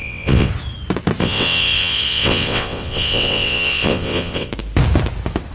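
Fireworks display: a string of sharp bangs and crackling bursts, with two high whistles that fall slightly in pitch, dying away near the end.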